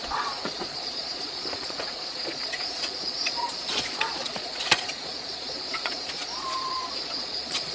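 Steady, high-pitched insect chorus, with scattered faint clicks and knocks of someone handling wood at a hearth.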